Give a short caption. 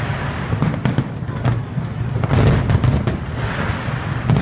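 Aerial firework shells bursting in a continuous barrage.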